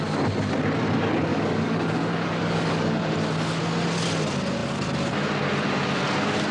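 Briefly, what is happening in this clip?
Tracked hydraulic excavator's diesel engine running steadily under load as its toothed bucket digs through river ice.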